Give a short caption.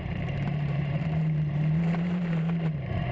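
A kart cross buggy's engine running hard, heard from on board.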